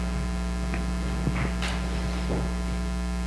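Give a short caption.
Steady electrical mains hum in the sound system.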